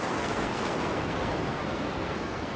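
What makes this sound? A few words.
rushing noise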